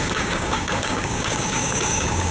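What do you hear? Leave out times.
Plastic Dickie Toys toy train rolling along plastic toy track, its wheels clicking and rattling irregularly.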